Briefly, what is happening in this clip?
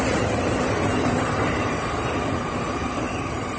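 An E231-series electric commuter train running on the rails, heard from the driver's cab, with an echo effect added to the audio.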